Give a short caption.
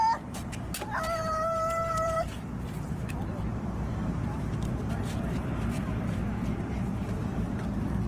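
Two long held kiai shouts from kendo fighters.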